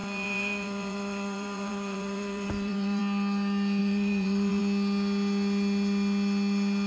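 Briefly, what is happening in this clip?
MillRight Carve King CNC with a DeWalt router, milling quarter-inch aluminium plate with slow, conservative cuts: a steady whine of several tones at once.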